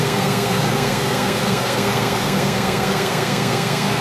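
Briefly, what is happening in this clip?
Steady hum of a kitchen range hood fan over pork belly frying in oil in a wok.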